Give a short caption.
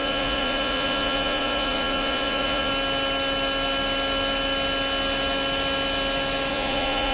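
Gildemeister GD 130 CNC lathe running: a steady hum and whine of several tones from its motors and drives.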